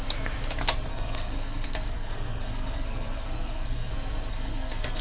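A few scattered computer keyboard and mouse clicks over a steady electrical hum.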